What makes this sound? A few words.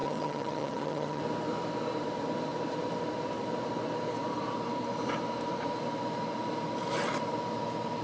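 machine hum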